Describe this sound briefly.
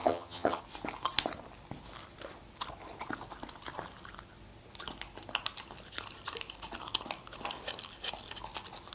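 A dog chewing stir-fried meat, with many sharp, irregular crunches and bites.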